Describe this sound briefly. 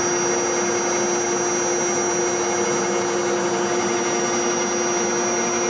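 Spindle of a 5-axis Legacy CNC router running steadily with a constant high whine as its V-bit carves a scroll into poplar.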